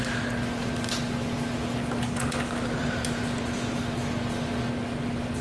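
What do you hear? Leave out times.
Steady background hum with a single low droning tone.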